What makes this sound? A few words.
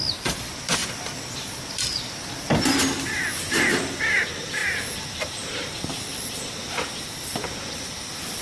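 chopping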